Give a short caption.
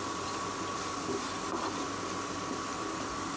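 A wooden spoon scraping and knocking against a nonstick kadai, with about a dozen short, irregular knocks as fried potato cubes are scooped out. Under it run a faint sizzle of hot oil and a steady hum.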